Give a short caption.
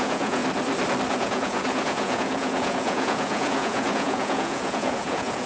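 Steam train running, heard from just behind the locomotive: a steady rumble and clatter from the wheels and train.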